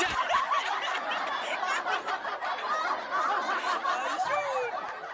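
A group of men laughing and calling out over one another, many voices overlapping.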